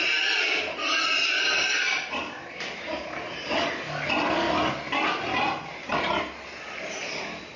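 Pigs squealing loudly and high-pitched for the first two seconds or so, then a run of short grunts, several in quick succession.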